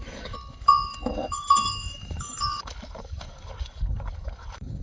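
Small bells on goats jingling and clinking as the herd jostles at the water basins, in many short bright rings; the ringing stops a little over halfway through, leaving only low-pitched noise.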